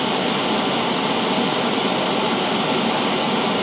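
Steady, even hiss of white noise like TV static, with no rhythm, tone or change in level.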